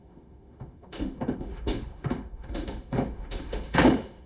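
A cat jumping at a glass sliding door and its frame: a run of knocks and scrapes, ending in a louder thump about four seconds in.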